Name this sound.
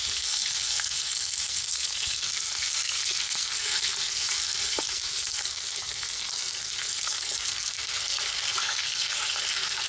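frying fish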